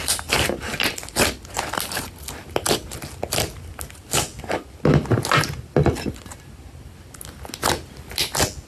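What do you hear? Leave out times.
Hands squishing, stretching and folding glossy slime, making a rapid, irregular crackle of sticky clicks and pops.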